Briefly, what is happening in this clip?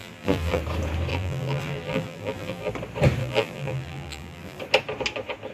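Hands working at a Cadillac Escalade liftgate's plastic trim and rubber seal: scattered clicks, taps and rustling.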